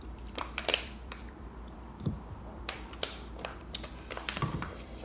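Eating noises close to the microphone: scattered crunching and small clicks of chewing and of a spoon against a plastic bowl, with a knock on the table near the end.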